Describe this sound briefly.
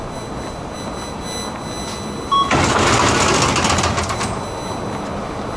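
Metro ticket barrier giving a short beep.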